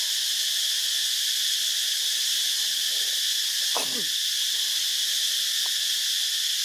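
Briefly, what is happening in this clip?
Steady, unbroken high-pitched insect chorus.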